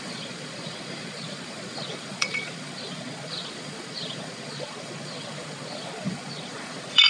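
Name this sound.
bird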